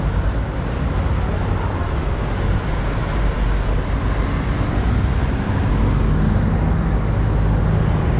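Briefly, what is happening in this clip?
City street traffic.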